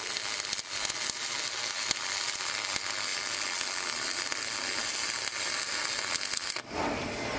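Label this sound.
welding arc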